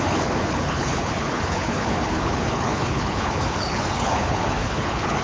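Steady low rumble of distant road traffic. A faint, high, descending bird call comes about three and a half seconds in.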